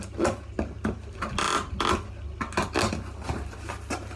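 Cardboard box flaps being pulled open and handled: a string of knocks and scrapes, with a longer rustle about one and a half seconds in.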